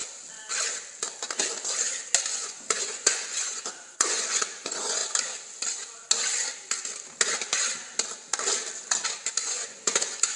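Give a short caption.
Diced tomato and onion sizzling as they are sautéed in oil in a metal pot, with a metal spoon scraping and clinking against the pot in repeated stirring strokes.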